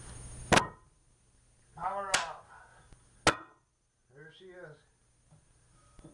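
Three sharp clicks, the loudest about half a second in, as a homemade battery-powered electromagnet lets go of a cast-iron barbell plate. They are typical of the quick pop of interference that the magnet breaking contact with the weight puts on the camera's audio, which sounds like a real quick fart. Short wordless voice sounds come between the clicks.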